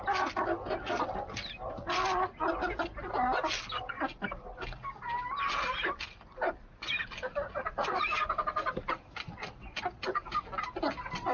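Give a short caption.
A flock of Rhode Island Red chickens clucking and calling over and over while feeding, with many short sharp ticks from pecking among the calls.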